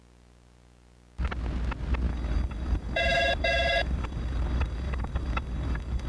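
Telephone double ring, two short rings about three seconds in. Behind it, a loud low rumble with scattered crackles starts suddenly about one and a half seconds in; before that there is only a faint hum.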